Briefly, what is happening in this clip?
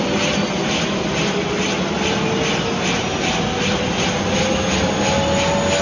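Turbine helicopter spooling up for takeoff.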